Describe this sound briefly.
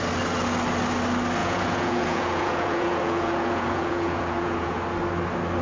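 Diesel locomotive bringing a passenger train into a station.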